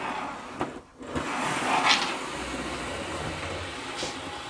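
OO gauge model railway coaches rolling along loose trial-laid track as they are pushed by hand: a light rolling hiss that swells and fades about two seconds in. It is the sign that the track runs smoothly over the joins.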